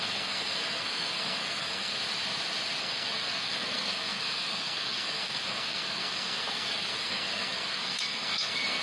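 Handheld propane torch hissing steadily, its flame held on a burning diesel-soaked rag. A few light knocks come near the end.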